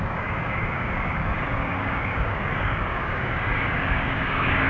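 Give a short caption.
Sukhoi Superjet 100 landing.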